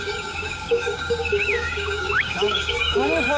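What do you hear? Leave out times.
Bells on a flock of sheep and goats clinking steadily as the animals move.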